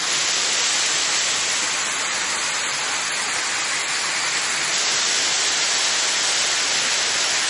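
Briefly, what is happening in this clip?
Waterfall pouring down rock into a pool: a steady rush of falling water, its brightness shifting a few times.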